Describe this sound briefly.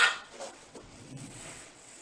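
A pool shot.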